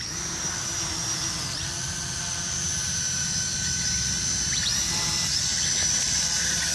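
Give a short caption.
A Mould King Super S 33041A mini quadcopter's small electric motors and propellers whining steadily.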